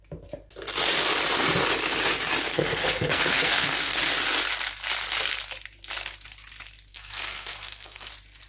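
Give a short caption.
Piping bag crinkling and rustling as it is filled with whipped cream and handled.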